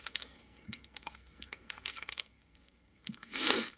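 Foil booster-pack wrapper crinkling in scattered small crackles as fingers pick at its sealed edge, then a short, louder tear near the end as the pack starts to rip open.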